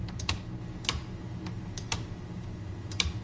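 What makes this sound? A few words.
computer mouse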